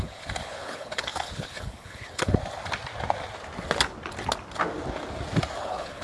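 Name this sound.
skateboard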